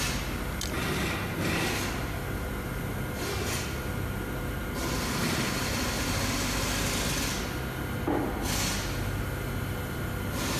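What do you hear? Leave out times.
Handling of a gate valve's threaded stainless-steel stem and its small parts with a pick and gloved hands: rubbing and scraping.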